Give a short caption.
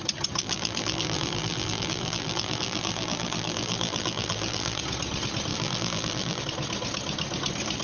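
Wooden fishing boat's engine running steadily with a fast, even beat and a low hum.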